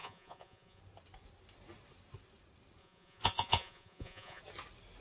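Light handling noise of spice containers and a measuring spoon, with a quick run of three or four sharp clicks about three and a half seconds in.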